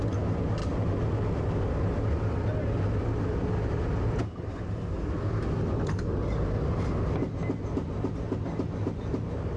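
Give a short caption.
Steady drone of the AC-130J's turboprop engines heard inside the aircraft's cabin.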